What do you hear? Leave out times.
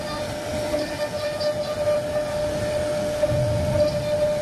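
CNC wood carving router running while it cuts wood, giving a steady high whine over a continuous cutting hiss, with some overtones swelling and fading as the cut changes.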